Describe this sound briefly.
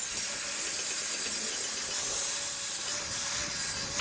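Cordless angle grinder with a flap disc grinding rust off a steel frame: the hiss of the abrasive on metal over the motor's whine.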